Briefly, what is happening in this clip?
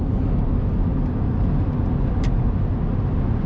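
Steady low rumble of a 2000 Honda Accord LX on the move, heard from inside the cabin: its 2.3-litre four-cylinder engine and road noise. A few short sharp clicks come through here and there.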